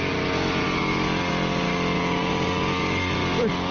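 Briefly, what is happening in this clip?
Small petrol engine of a KOSHIN EP-10P engine-driven power sprayer running steadily at working speed, driving the spray pump.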